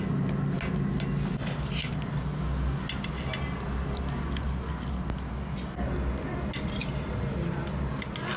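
Kitchen knife tapping and scraping against a stainless steel plate while cutting a set sweet into pieces. Sharp separate clicks come irregularly, the loudest about half a second in and again about six and a half seconds in, over a steady low hum.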